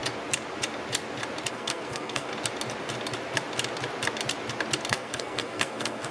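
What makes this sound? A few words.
screwdriver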